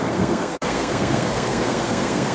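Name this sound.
thunderstorm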